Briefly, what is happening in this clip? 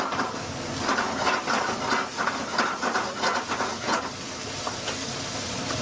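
Rice sizzling as it is stir-fried in a wok over a gas flame, a spatula stirring and scraping it against the pan.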